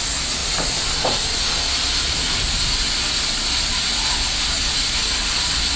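Steady background hiss, with two faint light clicks about a second in; no mixer is running.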